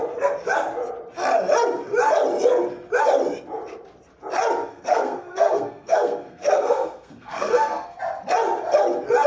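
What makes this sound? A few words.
dog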